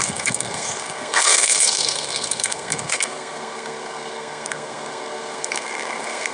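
Clicking and knocking from handling a fishing rod and reel, with one louder, short rustling burst about one and a half seconds in and a few more sharp clicks about a second later.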